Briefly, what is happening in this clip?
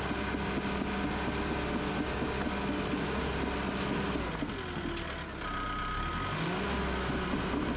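Cat D3 bulldozer's diesel engine running steadily under load as the dozer pushes brush and logs, heard from the operator's seat.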